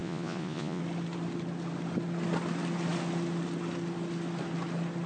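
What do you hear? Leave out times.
A steady engine drone holding one low pitch, over wind buffeting the microphone and the wash of small waves.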